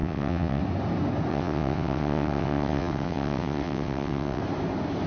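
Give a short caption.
Train passing close by on the railway line overhead.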